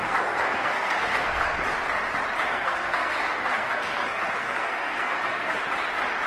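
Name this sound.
applause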